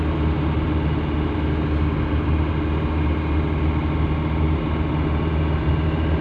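Car engine and tyre noise heard from inside the cabin while driving at a steady speed: an even, low hum that does not change.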